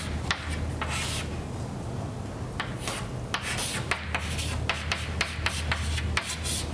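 Chalk writing on a blackboard: a run of quick scratching strokes and taps, over a steady low hum.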